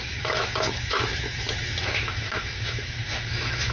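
A few faint, scattered clicks and light knocks of small parts being handled while fitting a new engine oil cooler and its hose, over a faint steady low hum.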